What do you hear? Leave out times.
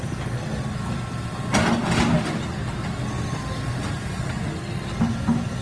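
CAT hydraulic crawler excavator's diesel engine running steadily, with sharp knocks and clatter as its bucket works demolition debris.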